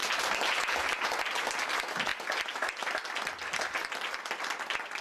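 Audience applauding: a dense burst of clapping that starts at full strength and gradually thins out into scattered individual claps near the end.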